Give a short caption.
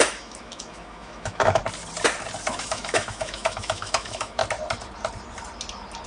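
Light clicks and taps of hands handling and pressing a laptop's plastic bottom cover into place, with a few louder knocks.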